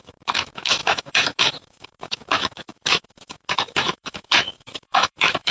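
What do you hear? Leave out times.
Tarot deck being shuffled by hand.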